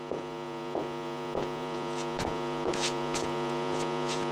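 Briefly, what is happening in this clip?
Electrical mains hum with a buzzy stack of overtones, fading in from silence and slowly swelling.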